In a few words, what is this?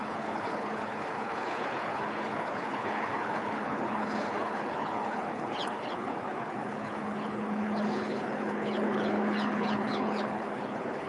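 engine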